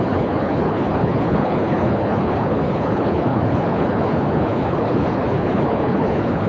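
Steady, even rushing noise with no pitch or rhythm.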